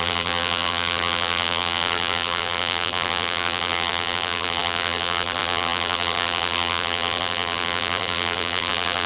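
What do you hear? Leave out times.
Sawmill bandsaw and the stationary engine that drives it running steadily while teak is fed through the blade.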